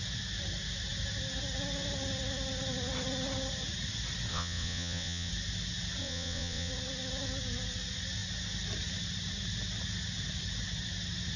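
Steady high-pitched drone of an insect chorus, unbroken throughout, with a faint wavering call heard twice for about two seconds each.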